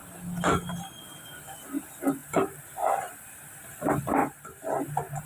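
Plastic ladle stirring thick, bubbling amaranth-leaf soup in an aluminium pan: one sharp knock of the ladle about half a second in, then soft scattered clicks and gloopy plops.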